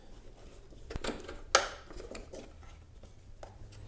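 A screwdriver loosening the screw on a lawn mower engine's plastic air filter cover, then the cover being opened and the filter taken out. Scattered clicks and plastic rattles, with two sharper clicks about a second and a half and one and a half seconds in.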